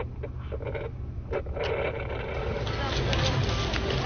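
Steady low rumble of a car's cabin with a few faint clicks, then about two and a half seconds in a switch to an outdoor murmur of people's voices.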